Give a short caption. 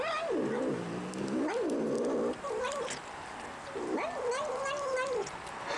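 Calico cat eating dry kibble, making a wavering, repeated 'mnjam mnjam' vocal sound as it eats, with sharp crunching clicks as it bites the kibble.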